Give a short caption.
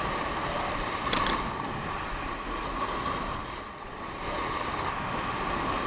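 Skis sliding at speed over groomed snow, with wind rushing over the microphone: a loud, steady rushing noise with a few short ticks.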